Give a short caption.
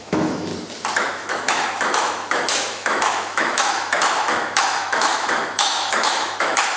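Table tennis ball hit back and forth with paddles and bouncing on the table in fast rallies: a rapid run of sharp clicks.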